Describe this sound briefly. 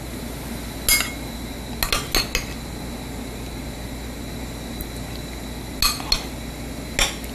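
A metal utensil clinking against a glass bowl and a porcelain dish as pickled eggplants are spooned out. There are about ten light, sharp clinks spread out.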